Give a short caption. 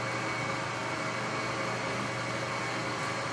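Steady room tone in a pause between spoken lines: an even hiss with a low hum and a faint, high, steady whine, with no other events.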